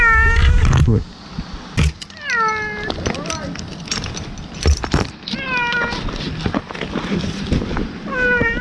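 A kitten meowing four times, a couple of seconds apart, each call starting high and falling in pitch. Sharp clicks and knocks fall between the calls.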